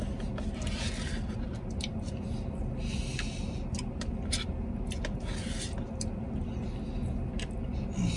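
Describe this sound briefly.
Eating sounds: a plastic spoon scraping in a paper Blizzard cup, chewing and mouth sounds, over the steady low hum of a parked vehicle running, heard inside the car's cabin.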